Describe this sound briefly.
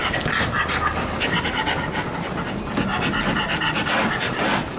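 A Lakeland terrier panting quickly.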